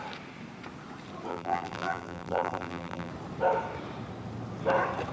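A dog barking repeatedly, short barks about once a second, over the low steady rumble of longboard wheels rolling on asphalt.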